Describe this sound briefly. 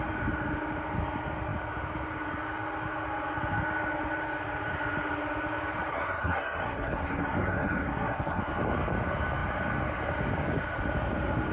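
Boeing 747-400 freighter's four jet engines running at taxi power: a steady multi-tone whine over a continuous rushing rumble.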